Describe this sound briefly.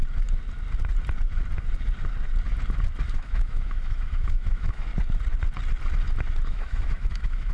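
Mountain bike rolling fast over a bumpy dirt trail: a steady low rumble of wind on the camera microphone and tyres on the ground, with frequent small rattles and knocks from the bike over the bumps.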